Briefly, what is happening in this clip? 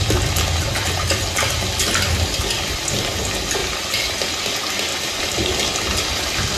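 Steady rain hissing on a war film's soundtrack, with a few deep low rumbles and scattered sharp clicks, played through a Klipsch home-theater speaker system and picked up by a phone microphone in the room.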